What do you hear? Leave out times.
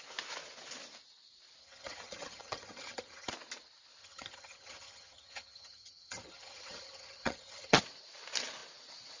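Irregular sharp knocks and clatters of bamboo being worked by hand, over a steady high-pitched drone of insects.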